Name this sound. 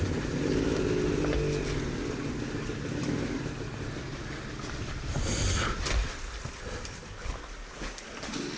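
dirt bike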